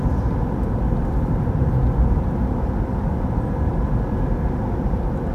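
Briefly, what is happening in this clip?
Steady road and engine noise heard from inside a moving car driving at street speed, an even low rumble throughout.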